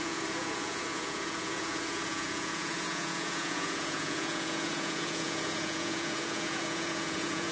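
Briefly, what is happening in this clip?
A double-stage vacuum transformer oil purifier running, its electric-motor-driven vacuum pumps and oil pumps making a steady machine hum with a constant low drone.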